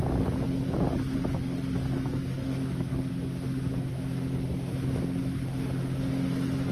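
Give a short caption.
Motorboat engine running at a steady pitch, with rushing wind and water noise over it.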